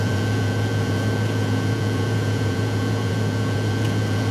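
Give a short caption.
Inside the cabin of a McDonnell Douglas MD-88, next to its rear-mounted Pratt & Whitney JT8D turbofan: a steady engine hum and whine at idle.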